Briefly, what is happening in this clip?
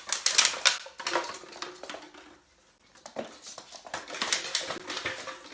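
Dachshund puppy playing with an empty plastic water bottle on a wood floor: irregular crackling and knocking of the bottle, mixed with the puppy's own small noises.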